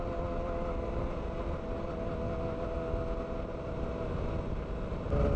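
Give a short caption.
Motorcycle engine running at a steady pitch while riding.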